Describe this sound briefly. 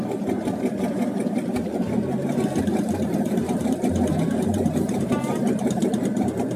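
A steady, low mechanical engine drone, running evenly throughout.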